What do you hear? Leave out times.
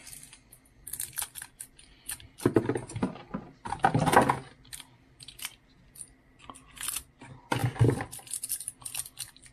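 Clear plastic wrapping being cut and torn off batteries by hand: irregular crinkling, rustling and small clicks.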